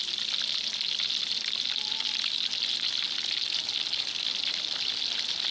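Whole snakehead fish deep-frying in a pan of hot oil: a steady sizzle with fine crackling.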